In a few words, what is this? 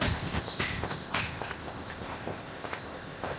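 bird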